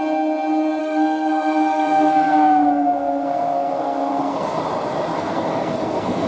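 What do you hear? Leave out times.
Electric multiple unit local train sounding a loud horn as it approaches, the horn's pitch dropping as the train passes at speed.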